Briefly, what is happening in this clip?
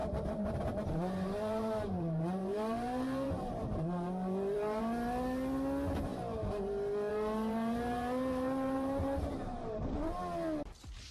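Turbocharged Honda Prelude four-cylinder engine at full throttle on a drag-strip pass, heard from inside the cabin. A couple of short revs come first.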